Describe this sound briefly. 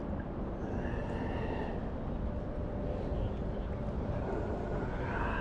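Wind buffeting the microphone with a steady low rumble.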